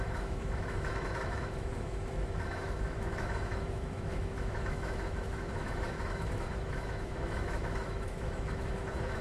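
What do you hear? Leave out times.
Steady low rumble with a constant droning hum: the machinery of a large ship underway, heard from indoors through window glass.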